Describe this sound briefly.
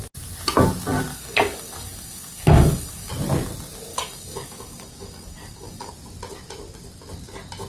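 Wooden chopsticks knocking and scraping against a nonstick frying pan as soft-scrambled omelette eggs are pushed and gathered, with a few heavier knocks as the pan is lifted and set back on the stove's grate.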